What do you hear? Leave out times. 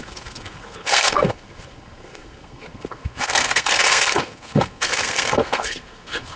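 GAN 356 XS speedcube being turned very fast by hand.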